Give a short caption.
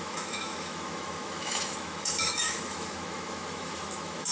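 Metal spoon scraping and clinking against the inside of a pressure cooker as fried urad dal badi are scooped out. About half a dozen sharp clatters sound over a steady hiss.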